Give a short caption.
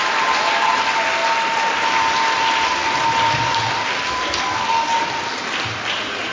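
Arena audience applauding.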